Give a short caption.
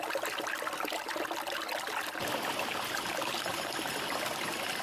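Shallow, rocky river running over and between boulders, a steady rush of water.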